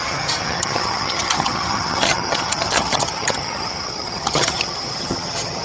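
Irregular footsteps and small knocks of a handheld camera being carried across a porch, over a steady high-pitched background drone.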